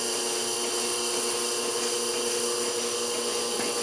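Milking machine of a Westfalia Surge parlour system running with a steady hum while teat cups are on a cow, with a light knock near the end.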